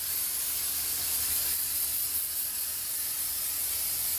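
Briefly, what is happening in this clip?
Aerosol spray paint can.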